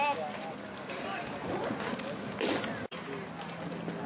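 Outdoor ballfield chatter of players and spectators, with a raised voice near the start. One sharp crack about two and a half seconds in is the loudest sound.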